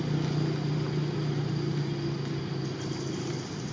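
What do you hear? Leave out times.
Outdoor ambience.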